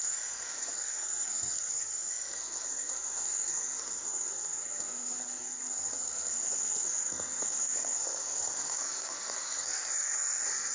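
HO-scale model railcar running along the track: a steady high hiss from its small electric motor and wheels on the rails, with a few faint clicks.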